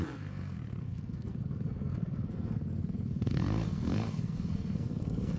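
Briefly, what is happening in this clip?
Motor vehicle engines revving and running across several short clips joined by abrupt cuts. The pitch rises and falls.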